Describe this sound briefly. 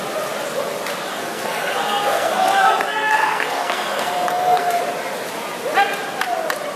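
Spectators yelling and cheering on swimmers during a freestyle relay race, with voices rising and falling over a steady crowd din.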